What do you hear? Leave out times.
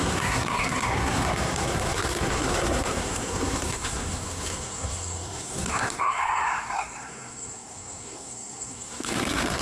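Chickens.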